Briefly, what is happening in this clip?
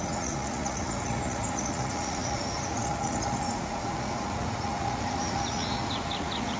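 Hyundai Rotem HRCS2 electric multiple unit giving a steady high hum over a low rumble. Short high chirps come and go above it.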